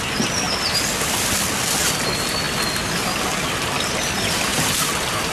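Mountain forest ambience: a faint, steady rushing hiss, with a few thin, high bird whistles about half a second in, in the middle and near the end.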